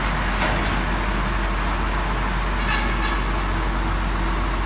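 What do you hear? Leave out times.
Truck engine droning steadily while driving, heard from inside the cab.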